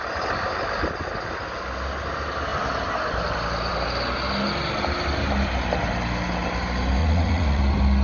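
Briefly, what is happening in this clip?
School bus diesel engine running.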